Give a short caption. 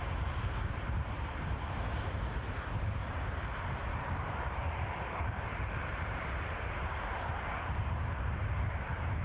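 Jet engines of a Fokker twin-jet, mounted at the rear, running loudly and steadily as the plane rolls away down the runway.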